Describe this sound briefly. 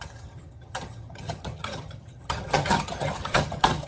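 A utensil mashing and stirring potatoes with cream in a stainless steel pot, clicking and scraping against the metal.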